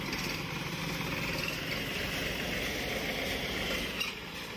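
Massey Ferguson tractor's diesel engine running at low speed as the tractor is driven slowly past close by, easing off slightly about four seconds in, with a sharp click at that point.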